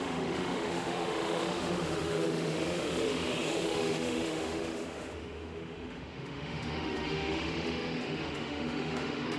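A pack of long track racing motorcycles, single-cylinder 500 cc methanol engines, running flat out as they race around the dirt oval. Their sound dips a little past halfway as the pack moves off, then builds again.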